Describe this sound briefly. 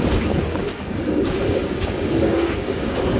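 Steam-hauled heritage train running along the track, heard from an open carriage window: a steady rumble of wheels on rail with scattered clicks as the wheels pass over rail joints and points.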